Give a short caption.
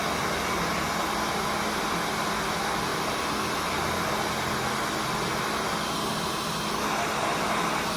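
Hot air rework station blowing steadily over a laptop motherboard to melt the solder on a RAM power supply chip. It is a constant rush of air with a low hum.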